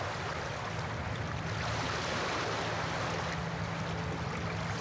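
Steady rushing water, like a river or surf, with a faint low hum underneath.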